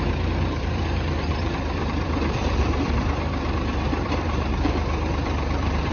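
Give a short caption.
An engine running steadily.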